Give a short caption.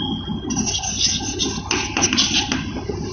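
Chalk writing on a blackboard: a scatter of short scratches and taps as a line of text is finished, over a low steady room hum.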